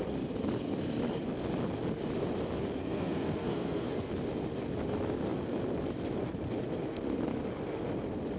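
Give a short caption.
Enduro dirt bike engine running under load on rough trail, its revs rising and falling with the throttle.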